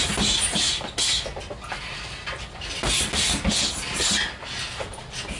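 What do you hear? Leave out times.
Gloved hooks and elbows landing on a hanging teardrop heavy bag, thudding in quick sets of about four strikes, repeated several times.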